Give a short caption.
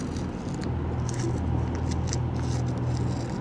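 Sheet of paper being handled and shifted by hand, giving scattered short clicks and scratches, over a steady low motor hum.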